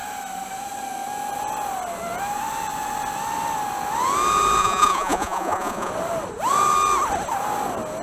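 Emax Tinyhawk micro FPV drone's brushless motors and propellers whining, heard from the camera on board. The pitch holds fairly steady, rises sharply with throttle punches about halfway through and again later, and drops between them.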